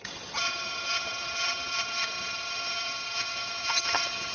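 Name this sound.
die grinder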